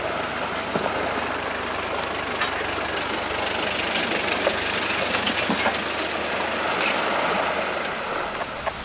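A vehicle engine idling with a low, steady hum, along with splashing and sloshing water as elephants wade and push against each other. The hum fades near the end.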